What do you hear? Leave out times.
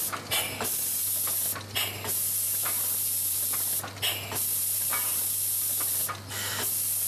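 Automatic perfume filling and crimping machine running.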